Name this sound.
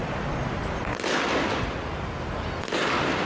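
fireworks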